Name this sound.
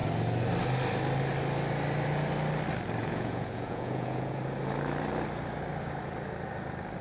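motorcycle engine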